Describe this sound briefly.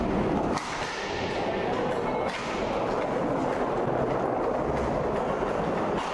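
Inline hockey play: a steady rush of rink noise broken by several sharp clacks of sticks and puck.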